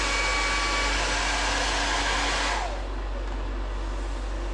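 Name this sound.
heat gun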